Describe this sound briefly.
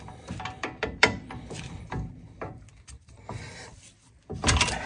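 Socket ratchet on a long extension working the brake caliper bolts loose: quick runs of ratchet clicking as the handle swings back, mixed with clinks and knocks of the tool against the caliper.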